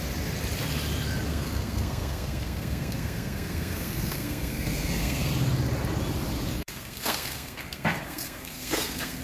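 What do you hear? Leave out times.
Floodwater being bailed with a bucket and poured out onto the pavement, under a steady rushing noise with a low rumble.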